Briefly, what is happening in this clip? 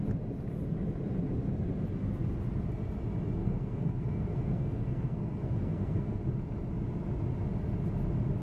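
Steady low rumble of a car's engine and tyres on the road, heard from inside the moving car's cabin.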